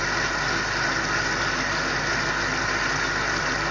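Steady background hiss with a low hum, unchanging throughout.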